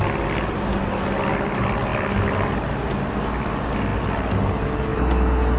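City street traffic: a steady low rumble of passing vehicles and engines, with a deeper hum coming in about four and a half seconds in.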